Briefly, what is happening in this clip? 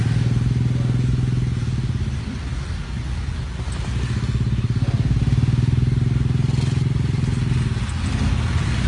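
Road traffic heard from inside a moving car: a steady low engine drone, swelling and easing a little, with motorcycle engines nearby.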